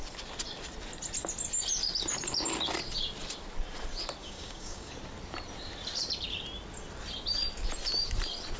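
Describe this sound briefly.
Rustling and clicking of a waterproof Ortlieb frame bag's fabric, straps and plastic fasteners being handled and fastened around a bicycle's top tube.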